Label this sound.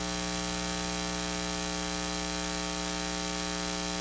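mains hum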